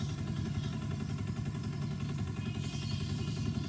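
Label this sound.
engine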